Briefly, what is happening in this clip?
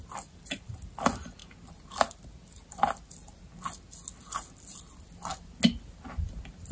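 Close-miked chewing and biting of soaked white chalk.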